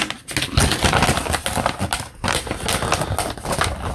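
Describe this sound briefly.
A folded paper instruction sheet being opened out and handled.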